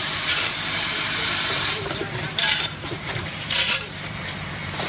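Vertical form-fill-seal screw packing machine running: a steady low hum under constant noise, with short bursts of hiss coming unevenly about once a second.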